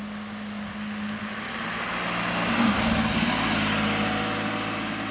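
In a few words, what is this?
car engine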